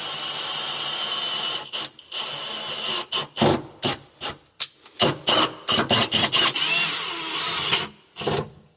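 Cordless drill with a small bit boring pilot holes in a car's sheet-steel trunk floor pan. It runs steadily for about two seconds, then goes in a string of short trigger bursts with one longer run near the end.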